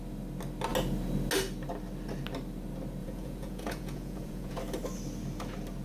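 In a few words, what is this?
plastic parts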